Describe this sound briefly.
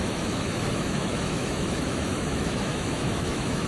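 Steady rushing of a muddy river in heavy flood, its flow swollen by heavy rains.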